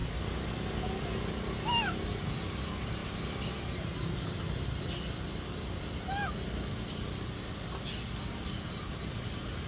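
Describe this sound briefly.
Forest insects chirping in a fast, even pulse with two high overlapping trills, over a steady low rumble of background noise. A few faint short rising calls come through now and then.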